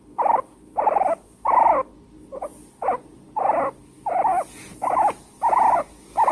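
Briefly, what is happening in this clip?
An elderly guinea pig squeaking while being stroked.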